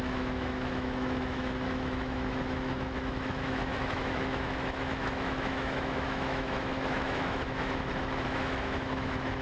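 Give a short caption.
A vehicle engine droning steadily under a rushing noise.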